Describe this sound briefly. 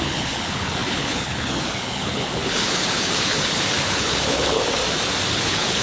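Pressure-washer water spray hitting car bodywork: a loud, steady hiss whose character shifts a few times as the spray moves.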